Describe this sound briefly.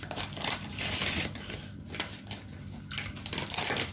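A person eating instant noodle soup: slurping broth and noodles and chewing, in repeated short noisy bursts.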